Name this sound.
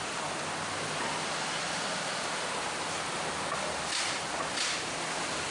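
background noise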